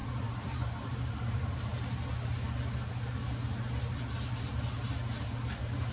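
A cloth rag rubbing and buffing beeswax paste into a maple-dowel pipe stem: a run of quick, soft rubbing strokes from about one and a half seconds in, over a steady low hum.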